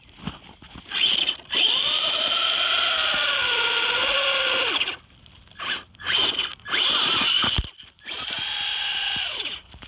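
Traxxas Rustler RC truck's electric motor and drivetrain whining in throttle bursts as it climbs a rubble pile: one long run of about three seconds with the pitch rising and falling, a few short blips, a sharp click, then another steady run near the end.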